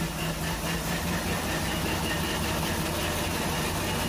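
1927 Rolls-Royce Phantom I's straight-six engine idling steadily just after a cold start.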